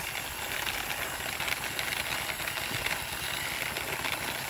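Plastic toy truck rolling on its plastic wheels as it is pushed by hand across rough concrete, giving a steady grinding rattle.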